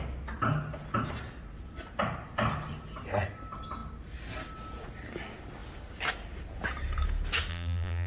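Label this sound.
metal tools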